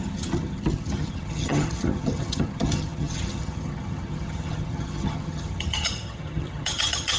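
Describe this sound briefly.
Stainless steel flour sifter clicking rapidly in three bursts as its handle is worked and flour falls through the mesh. Before and after, a spatula scrapes and mashes butter and sugar against a glass bowl.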